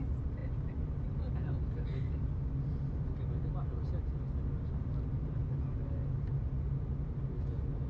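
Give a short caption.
Steady in-cabin drone of a Bombardier CRJ1000 in the climb after take-off: the rear-mounted turbofan engines and the airflow over the fuselage heard from inside, a constant low rumble.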